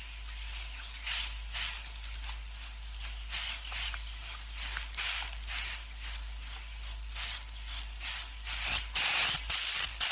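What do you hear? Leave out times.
Edible-nest swiftlet colony calls, a 'suara inap' roosting-call recording played to draw swiftlets into a bird house.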